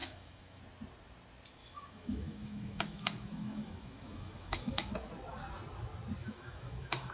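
Computer mouse clicking as a web form's dropdown menu is opened and scrolled: about eight short, sharp clicks, several in quick pairs a few seconds apart, against a near-silent room.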